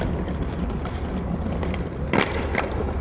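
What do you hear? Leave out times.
Skateboard wheels rolling on smooth pavement, a steady rumble.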